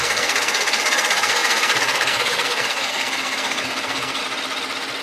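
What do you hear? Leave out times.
Kia K900's 3.3-litre naturally aspirated V6 GDI engine idling with the hood open, heard close up with a fast, even ticking typical of direct fuel injection. It fades steadily as the microphone draws back from the engine.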